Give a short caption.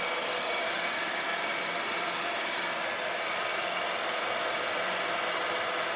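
TOS FN 32 universal milling machine running: a steady whine of the motor and spindle gearbox, with several steady tones.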